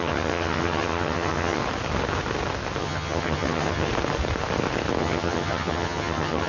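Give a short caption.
Heavy rain falling steadily on wet ground and water: a dense, even hiss with many separate drop hits.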